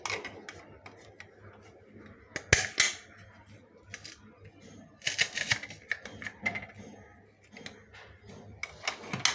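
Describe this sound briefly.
Small onions being cut with a pink handheld plastic onion slicer.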